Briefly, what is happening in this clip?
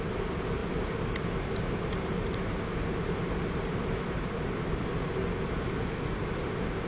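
Steady low machinery drone inside a ship's wheelhouse, the vessel's engine and ventilation running at a constant pitch, with a few faint clicks.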